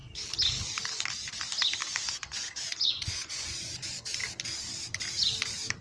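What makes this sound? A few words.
spray can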